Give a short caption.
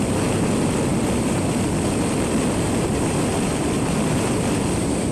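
Motorcycle at road speed: a steady, loud rush of wind over the microphone with engine and road noise underneath, during an overtake.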